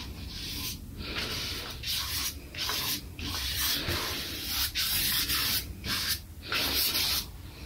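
Flat bristle paintbrush brushing acrylic paint onto a sheet of cartridge paper: a quick run of short, irregular swishing strokes.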